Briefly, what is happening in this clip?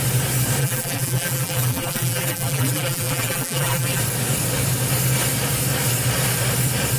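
Oxy-acetylene gas-welding torch flame hissing steadily as it melts filler rod into a steel pipe joint, with a steady low hum underneath.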